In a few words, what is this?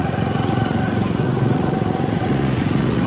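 engine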